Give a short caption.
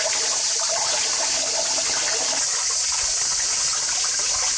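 Outdoor tap running steadily into a metal basin, the stream splashing over leafy greens and herbs as they are rinsed by hand.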